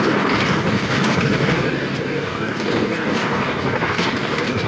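Chinook tandem-rotor helicopter flying, its rotors making a fast, even, faint beat.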